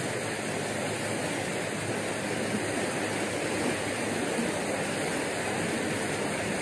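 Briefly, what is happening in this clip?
Swollen, muddy floodwater in a small stream running steadily with a continuous rushing sound.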